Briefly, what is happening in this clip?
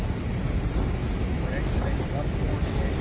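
Steady road and wind noise of a car moving at speed.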